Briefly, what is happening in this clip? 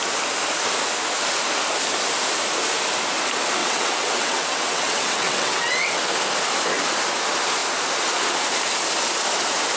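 Steady rushing hiss of sea water churning along the hull of a cruise ship under way.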